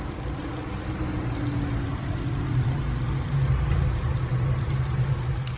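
A steady low mechanical rumble that gets a little louder, then cuts off suddenly near the end.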